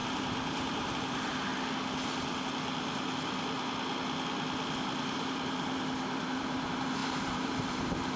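Fire engine running steadily: a constant hum over a steady hiss.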